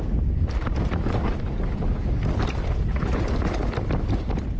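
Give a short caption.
Downhill mountain bike ridden fast down a dirt trail: wind buffeting the microphone, with the tyres rumbling over the ground and frequent knocks and rattles from the bike.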